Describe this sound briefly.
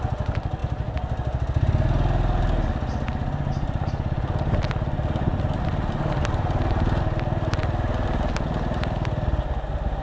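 Small motorcycle engine running steadily while riding slowly, with occasional clicks and rattles.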